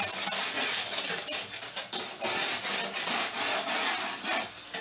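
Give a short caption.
Sheet-metal stovepipe scraped and rattled as it is worked loose by hand.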